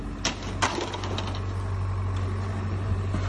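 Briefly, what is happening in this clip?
A demolition excavator's grab tearing apart the upper deck of a Plaxton President double-decker bus: irregular crunching and crashing of metal panels and glass.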